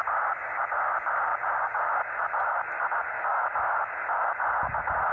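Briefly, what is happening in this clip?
Single-sideband receiver hiss from a radio tuned to the 10 GHz rain-scatter contact: a loud, rough hiss confined to the voice band, flickering rapidly.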